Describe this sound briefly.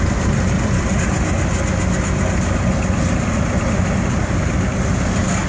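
Tractor-driven paddy thresher running steadily under load: the tractor engine and the spinning threshing drum, as paddy bundles are fed in and grain is threshed out.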